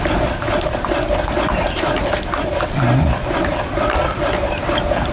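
A short, low animal call that falls in pitch, about three seconds in, over faint scattered clicks and a steady background hum.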